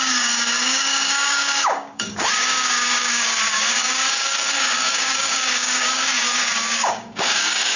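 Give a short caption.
High-speed die grinder cutting aluminum inside a cylinder head's exhaust port, rough-shaping the port's roof and sides.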